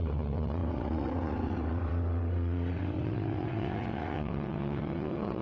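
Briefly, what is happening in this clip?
Open-wheel modified race car's engine lapping a short oval alone at speed. Its pitch climbs along each straight and drops away into the turns.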